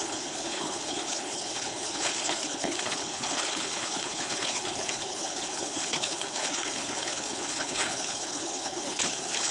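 Camp stove hissing steadily with light crackling, and two sharp clicks, one about six seconds in and one about nine seconds in. The hiss cuts off suddenly just before the end.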